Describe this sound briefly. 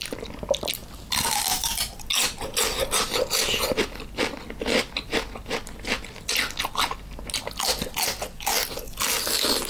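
Close-miked wet chewing of soft soy-marinated prawn.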